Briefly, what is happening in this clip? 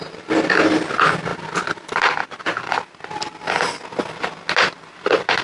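Close-miked chewing of hard dried clay: an irregular run of sharp crunches and crackles.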